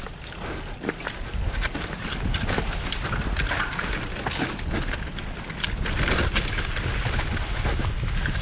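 Wind buffeting the camera microphone as a mountain bike rolls along a dirt trail, with tyre noise and scattered clicks and rattles from the bike and trail. The rush grows louder about six seconds in.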